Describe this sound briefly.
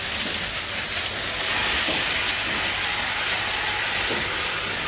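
Machinery on a cosmetics production line running.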